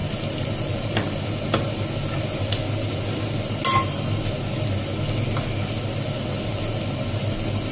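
Hot oil sizzling steadily in a pressure cooker for a tadka, with a few light spoon taps and one sharper clink about three and a half seconds in.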